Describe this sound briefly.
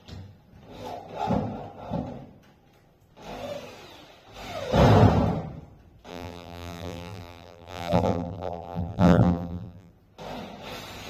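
Carpentry work on wooden door panelling.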